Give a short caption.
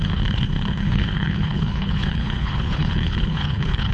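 Ultralight aircraft's engine and propeller droning steadily in flight, heard from inside the open-framed cockpit together with the rush of airflow.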